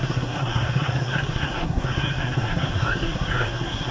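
Open-air ambience: a steady low rumble of wind on the microphone, with scattered faint short bird chirps.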